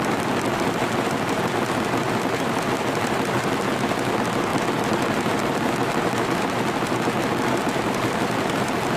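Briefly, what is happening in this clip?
Many small DC motors spin bent wires against cardboard boxes, making a dense, steady clatter of countless fine taps and scratches, like rain on cardboard.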